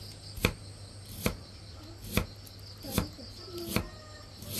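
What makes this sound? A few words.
knife chopping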